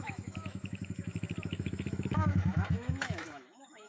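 Small motorcycle engine running with a fast, even pulse, louder about two and a half seconds in, then stopping shortly before the end.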